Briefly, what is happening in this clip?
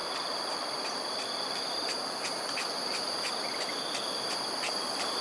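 Insects trilling steadily at a high pitch over outdoor background hiss.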